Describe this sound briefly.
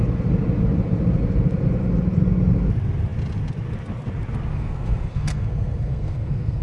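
Car driving along a road.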